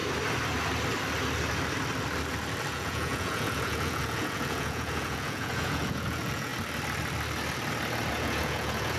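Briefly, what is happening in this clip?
Freshly rebuilt diesel engine running steadily at idle on an engine test stand.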